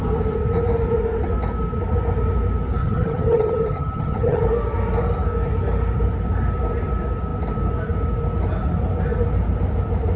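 BART Fleet of the Future train running along the track, heard from inside the front cab: a steady low rumble with two steady high tones over it.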